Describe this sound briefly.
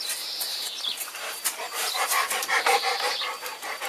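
A dog and a cat at close quarters.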